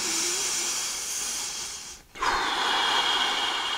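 A man taking slow, deep paced breaths for a breathing exercise: one long breath, a brief break about two seconds in, then a second long breath with a faint whistle in it.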